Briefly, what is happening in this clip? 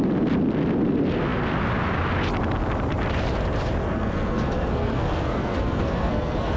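Wind rushing over the microphone of a motorcycle moving at expressway speed, a loud steady rush.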